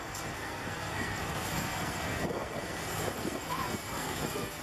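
A vintage Massey-Harris 101 Junior tractor's engine running steadily at low speed as the tractor drives slowly past, with people talking in the background.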